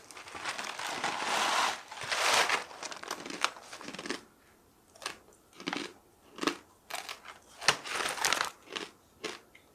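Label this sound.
chewing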